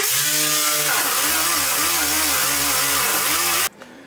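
Air-powered die grinder with a wire wheel scrubbing spatter paint off a car's sheet-metal trunk floor: it spins up with a rising whine, its pitch wavering as it is pressed into the metal, and cuts off suddenly near the end.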